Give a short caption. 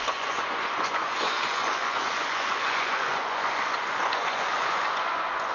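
Ice hockey play heard from a referee's helmet: a steady scraping hiss of skate blades on ice, with a few sharp clacks of sticks and puck.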